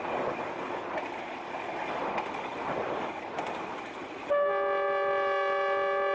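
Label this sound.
train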